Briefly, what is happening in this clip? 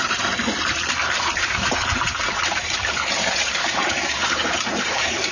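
Garden hose spraying a steady stream of water into a shallow tarp-lined pool, a continuous gushing splash, with the irregular splashing of a springer spaniel puppy's paws as it walks through the water.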